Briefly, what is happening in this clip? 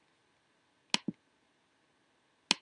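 Computer mouse button clicks.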